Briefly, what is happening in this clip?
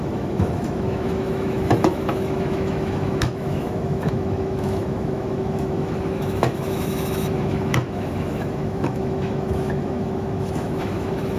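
Belt-driven pottery jigger machine running steadily with a constant hum, as clay bowls are shaped in spinning plaster moulds. Short knocks and clicks now and then as moulds and clay are set down and handled.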